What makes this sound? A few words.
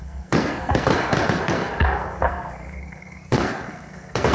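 fireworks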